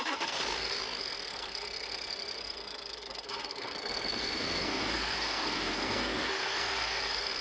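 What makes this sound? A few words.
car engine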